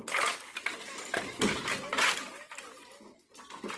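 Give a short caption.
Dry firewood sticks clattering and knocking against each other as they are tossed off a truck bed onto a woodpile, in irregular bursts.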